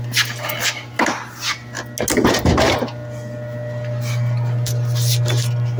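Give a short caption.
A few scattered knocks and rustles.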